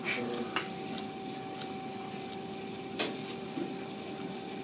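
Electric pottery wheel humming steadily as it spins, with a single sharp click about three seconds in.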